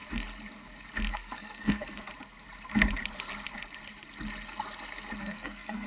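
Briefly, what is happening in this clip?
Water rushing past and waves slapping against the hull of a small Sabot sailing dinghy sailing fast through chop.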